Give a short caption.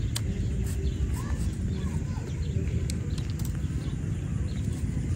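Outdoor ambience: a steady low rumble with a few faint short chirps and scattered light ticks.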